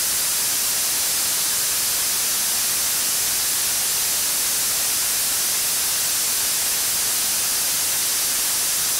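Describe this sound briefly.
7-ton-class liquid-propellant rocket engine (Korean Launch Vehicle third-stage engine, kerosene and liquid oxygen) firing steadily in its steady-state burn on a test stand. The sound is a loud, unchanging rushing noise with most of its energy high in the treble.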